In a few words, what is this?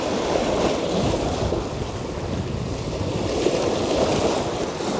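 ocean waves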